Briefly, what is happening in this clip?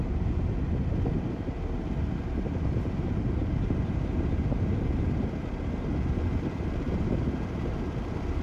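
Several Liugong single-drum road rollers running together as they drive in a column, their diesel engines making a steady, loud, low rumble.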